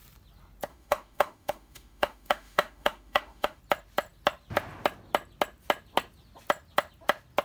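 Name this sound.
knife chopping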